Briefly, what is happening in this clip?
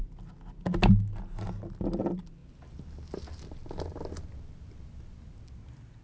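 A lime cut with a knife on a wooden board.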